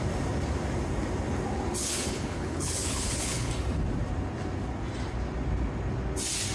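Tobu 8000 series electric train standing at a platform with a steady low rumble, while compressed air hisses out in short bursts: one about two seconds in, a longer one lasting about a second just after it, and another near the end.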